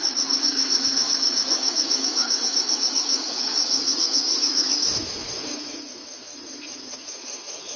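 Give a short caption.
Insects chirring in a steady, high, rapidly pulsing drone.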